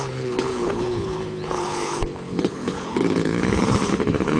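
Three-wheeler ATV engine running at a steady pitch while being ridden.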